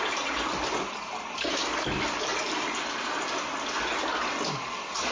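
Water running into a bathtub from the tap, with light splashing as hands rub water over a wet puppy standing in the shallow bath. Two short, sharp sounds stand out about one and a half seconds in.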